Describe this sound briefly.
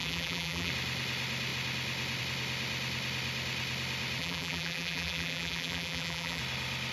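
Fein Grit GI150 belt grinder with its centerless grinding attachment running: a steady hum under a strong, even hiss.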